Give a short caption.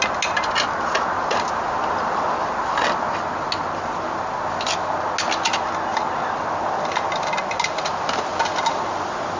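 Irregular hard plastic clicks and knocks as clear filter housings of a two-stage sediment and DI resin water filter are handled and screwed onto the filter head, over a steady background hiss.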